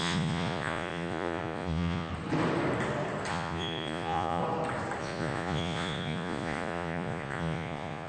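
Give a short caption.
Table tennis rallies: a plastic ball clicking off paddles and bouncing on the table in quick strokes, with pauses between points.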